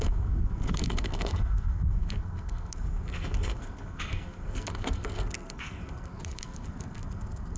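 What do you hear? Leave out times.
Birds feeding at a bird feeder close to the microphone: irregular sharp clicks and taps of beaks pecking and cracking seed, with low thumps and a couple of brief rustling flurries.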